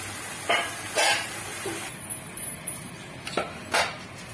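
Metal utensils knocking and clinking against cooking pots, about five separate knocks, over a faint hiss that drops away about halfway through.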